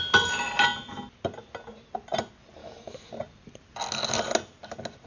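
Steel connecting rod, cap and bolts clinking against a Subaru EJ25 crankshaft as the rod is fitted onto a crank journal by hand for a Plastigauge bearing-clearance check. A few ringing metal clinks, then a run of small clicks and a brief scraping rattle about three and a half seconds in.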